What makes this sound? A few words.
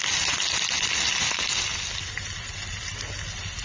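frying food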